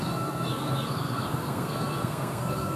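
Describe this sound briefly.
Small diesel locomotive of a sugar-cane field railway running with its train of empty cane wagons, a steady low engine rumble.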